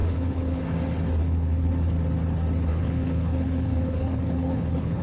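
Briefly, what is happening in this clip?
Towboat's twin outboard motors running steadily at light throttle while pulling a yacht on a tow line, a constant low engine drone.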